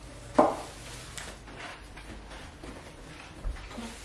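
Plastic-wrapped storage bins being handled and set down on a kitchen countertop: one sharp knock about half a second in, light rustling and small clicks, and a dull thump near the end as a bin is stacked.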